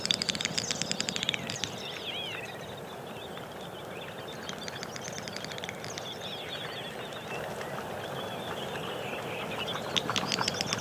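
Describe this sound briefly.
Great snipe lekking: repeated bouts of rapid clicking that run into high, warbling twitters.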